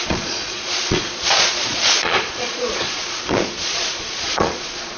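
Wooden rolling pin knocking against a floured wooden board while dough is rolled out: six sharp knocks at uneven intervals, about a second apart.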